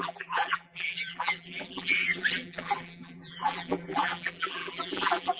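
A feeding flock of Muscovy ducks and chickens making many short, separate calls, clucks and squawks, one after another, some rising in pitch. A faint steady low hum runs underneath.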